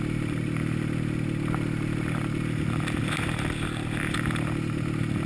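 Snowmobile engine idling steadily, with one sharp click about three and a half seconds in. Near the end a louder sound with a wavering pitch comes in.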